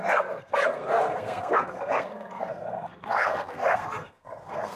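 A dog barking repeatedly, a short bark about every half second, with a brief pause about halfway through.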